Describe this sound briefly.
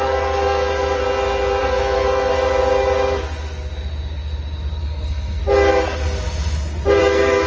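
CSX diesel freight locomotive's multi-chime air horn sounding the grade-crossing signal.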